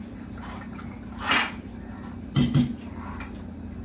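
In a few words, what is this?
measuring cup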